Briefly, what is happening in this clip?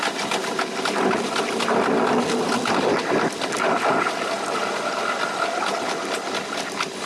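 Electric limited express train running, heard in fast playback: a dense rattle of rapid clicks with a steady whine under it, swelling louder a few times.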